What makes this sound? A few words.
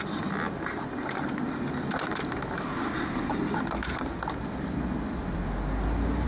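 traffic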